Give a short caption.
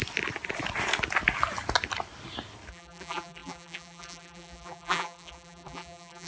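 Mother Siberian husky licking and mouthing her newborn puppy.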